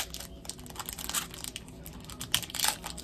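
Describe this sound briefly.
Plastic trading-card pack wrapper being torn open and crinkled by hand.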